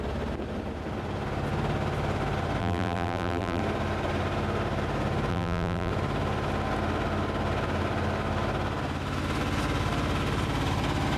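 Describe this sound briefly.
Sailing yacht's inboard engine running steadily under way.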